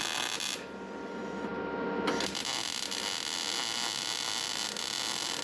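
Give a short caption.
Electric arc welding on a snowblower's steel frame.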